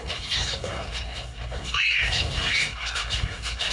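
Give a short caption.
Zebra finches calling and chattering almost without pause.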